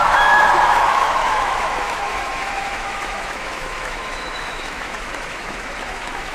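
A large audience in a packed hall applauding, a dense ovation that peaks about half a second in and then slowly dies down.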